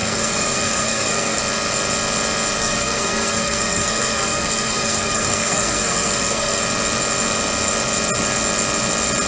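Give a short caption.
Ultrasonic system (72 kHz, 300 W) running in a water-filled plastic resin container: a steady hiss of cavitating water with many fixed tones from low to high.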